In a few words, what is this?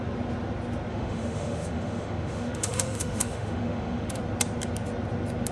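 nail stamper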